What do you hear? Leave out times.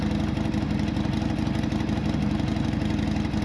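Harley-Davidson Iron 883 Sportster's fuel-injected air-cooled Evolution V-twin idling steadily just after being started. It is run after an oil change so the oil pump draws fresh oil from the tank through the engine.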